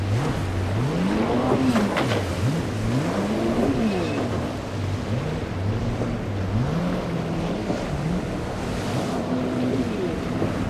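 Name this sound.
outboard motor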